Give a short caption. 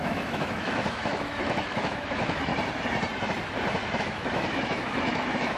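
WAP-7 electric locomotive's horn sounding two blasts as it approaches.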